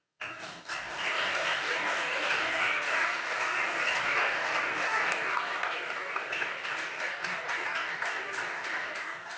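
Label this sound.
applause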